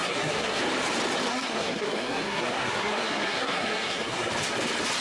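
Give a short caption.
DB regional train's passenger coaches rolling past as the train pulls out of the station, with wheel clicks over rail joints.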